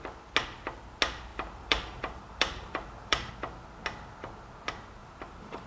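Sharp metallic clicks, about two to three a second at uneven spacing, from a rocker arm on a small-block Chevy V8 as it is worked by hand and clacks with free play in the valvetrain: a sign of a collapsed hydraulic lifter.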